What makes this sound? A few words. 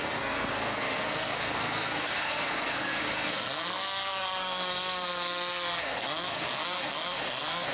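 chainsaw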